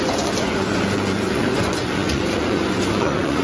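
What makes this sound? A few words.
forklift, brick machine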